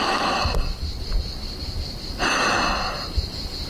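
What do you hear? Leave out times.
A person breathing close to the microphone.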